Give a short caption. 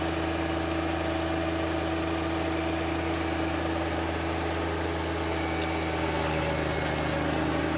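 A John Deere 1025R compact tractor's three-cylinder diesel engine runs steadily under load, driving a PTO flail mower through tall grass. A few sharp clicks cut through.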